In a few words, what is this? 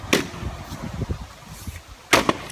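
axe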